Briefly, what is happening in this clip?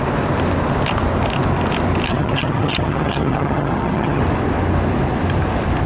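Steady low rumble of distant engines.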